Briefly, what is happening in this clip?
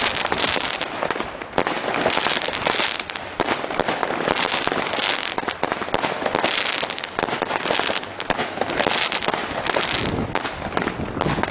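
Two Weco consumer firework cakes, 25 Carat and Ipanema, firing together. Sharp bangs come thick and fast over dense crackling, with no pause.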